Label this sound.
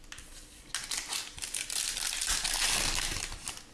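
card pack wrapper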